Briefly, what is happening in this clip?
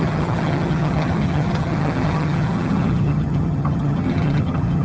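Wind buffeting the microphone and water rushing past the hull of a racing sailboat under way, over a steady low hum.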